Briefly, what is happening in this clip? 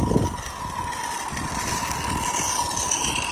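Live-steam G-scale Accucraft Shay geared locomotive running past close by, with a steady hiss and mechanical running noise from the engine and its train on the track.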